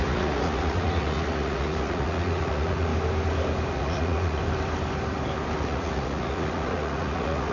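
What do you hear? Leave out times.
Indistinct background voices talking on and off over a steady low hum.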